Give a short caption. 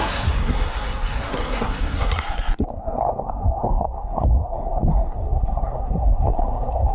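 Wind buffeting the microphone and small waves lapping against rocks at the water's edge.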